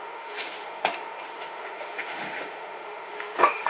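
Crunching as a fried pork rind is bitten into near the end, after a few faint taps, with the snack sounding very crunchy.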